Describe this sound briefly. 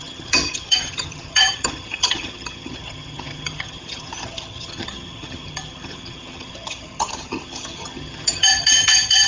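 Metal spoons and forks clinking and scraping against ceramic bowls as food is scooped, in scattered ringing taps.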